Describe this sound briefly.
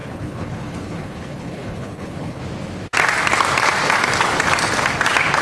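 Steady low room hum.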